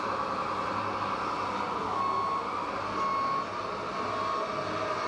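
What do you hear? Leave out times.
Radio-controlled scale Volvo wheel loader's electric motors and hydraulic pump whining steadily, the pitch rising and falling as it moves and works its bucket.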